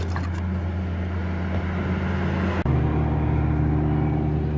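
A steady low mechanical hum with a few handling clicks near the start; about three seconds in the hum shifts to a different, somewhat higher set of tones.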